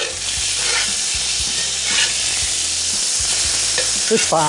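Bacon sizzling steadily in a hot cast-iron skillet, growing louder a moment in as a fork lifts and turns the strips, with a faint scrape or two of the fork.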